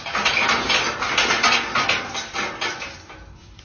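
Rapid, continuous metallic rattling of a metal railing gate as a cat pushes against its bars, fading near the end.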